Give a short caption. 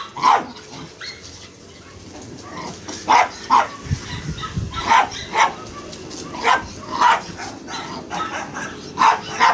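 Jack Russell terriers barking in short, sharp barks during play.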